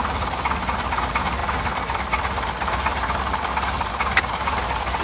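Single-engine light propeller plane running: a steady low engine drone under a rush of propeller wash.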